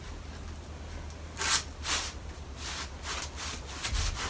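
Soft, irregular rustling and swishing of fursuit fur and fabric as the fursuit head is lifted and pulled on, starting about one and a half seconds in, over a faint low hum.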